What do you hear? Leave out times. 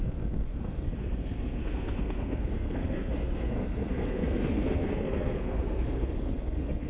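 Freight cars of a long passing train rolling by close to the track: a loud, steady rumble of steel wheels on the rails.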